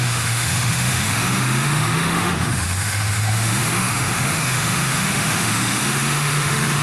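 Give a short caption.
Demolition derby cars' engines revving hard and easing off over and over, several at once, their pitch repeatedly rising and falling as the cars push and ram each other.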